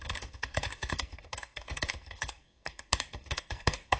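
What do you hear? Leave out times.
Rapid typing on a computer keyboard.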